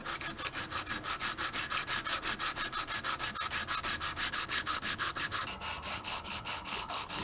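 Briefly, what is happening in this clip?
Sandpaper rubbed by hand over a painted drill part in quick, even back-and-forth strokes, sanding off the old paint. Its loudness shifts a few times.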